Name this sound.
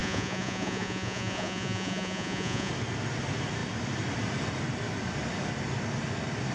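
loudspeaker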